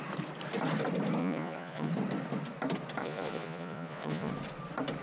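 Water slapping and knocking against a small aluminium boat's hull at irregular moments, over a steady hiss of wind and sea.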